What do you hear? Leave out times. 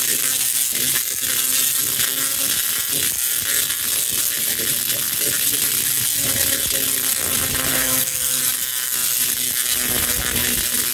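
Tesla coil firing continuously, its sparks arcing through the air with a steady electric buzz and crackle over a pitched hum.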